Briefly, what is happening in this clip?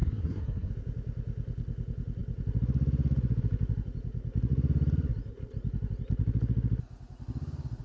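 2013 Honda CB500X's parallel-twin engine, fitted with a Staintune exhaust, pulling away and running at low road speed, its note rising and falling with the throttle.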